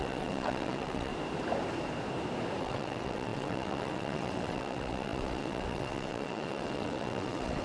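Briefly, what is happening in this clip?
Steady rush of river water running over shallow rocks, with wind buffeting the microphone. A thin, steady high-pitched tone sits above it throughout.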